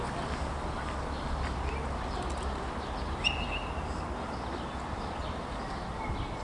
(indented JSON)
{
  "title": "yard, Lasnamae, evening",
  "date": "2011-04-20 18:15:00",
  "description": "yard, evening, kids",
  "latitude": "59.44",
  "longitude": "24.87",
  "altitude": "47",
  "timezone": "Europe/Tallinn"
}